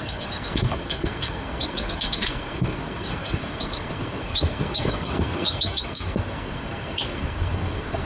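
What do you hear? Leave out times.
Baby chick peeping.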